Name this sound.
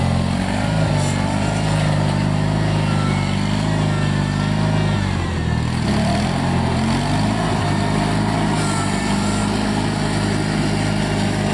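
tractor engine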